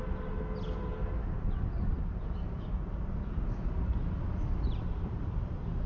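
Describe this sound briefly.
City street traffic.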